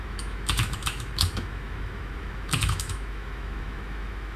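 Typing on a computer keyboard: two short runs of keystroke clicks, one about half a second to one and a half seconds in and a shorter one near three seconds.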